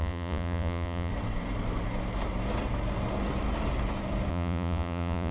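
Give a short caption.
Triumph Tiger 900 Rally Pro's inline three-cylinder engine running steadily on a dirt track.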